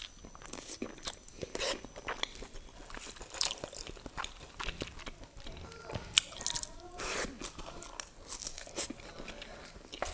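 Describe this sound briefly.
Close-miked eating of a soft cream cake off a spoon: chewing, lip smacks and many sharp mouth clicks.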